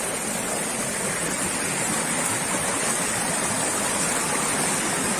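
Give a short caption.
Shallow mountain stream rushing over rocks.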